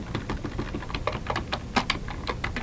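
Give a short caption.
Typing on a computer keyboard.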